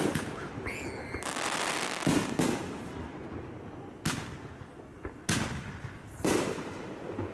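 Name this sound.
fireworks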